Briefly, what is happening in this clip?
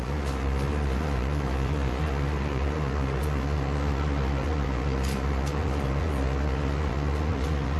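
Steady low rumble and rush of an Airbus A319's cabin in flight, from the wing-mounted turbofan engine and the airflow over the fuselage.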